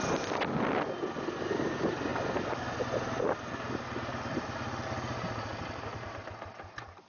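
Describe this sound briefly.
Suzuki Eiger 400 ATV's single-cylinder engine running while the quad is ridden across rough pasture, under a loud, steady rush of noise.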